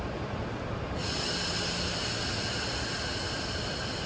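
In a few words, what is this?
train horn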